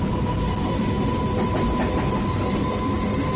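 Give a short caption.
Passenger train of red coaches passing at speed on the adjacent track, close by: a loud, steady rush of wheels on rail.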